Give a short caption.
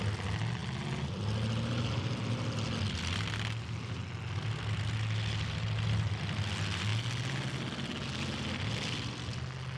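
Demolition derby cars' engines running and revving, their pitch rising and falling again and again.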